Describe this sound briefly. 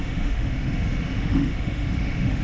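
Cockpit noise of an Embraer Phenom 300E taxiing: a steady low rumble from its twin Pratt & Whitney PW535 turbofans and the wheels rolling on the taxiway.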